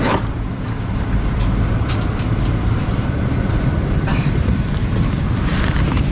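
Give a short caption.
Steady hum and rush of a parked Boeing 737's cabin air system, with scattered clicks and knocks from passengers boarding.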